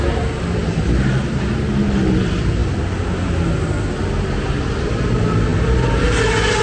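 Motorcycle engines: a steady low rumble, with a louder, higher engine note coming in near the end.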